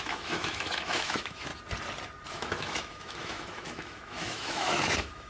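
Brown paper grocery bags rustling and crinkling inside a cloth shopping bag as they are handled, in uneven bursts with a louder crinkle about four and a half seconds in.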